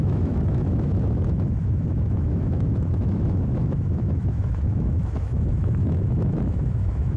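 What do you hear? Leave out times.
Wind rushing over the microphone and tyre and road noise from a car driving at speed, a steady low rumble.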